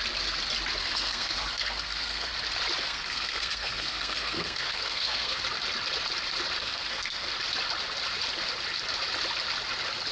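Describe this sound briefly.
Water of an underground spring running steadily over rocks, with a few short clicks and splashes.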